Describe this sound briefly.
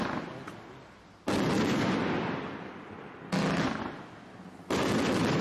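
A 49-shot 500-gram consumer fireworks cake (1.4G) firing.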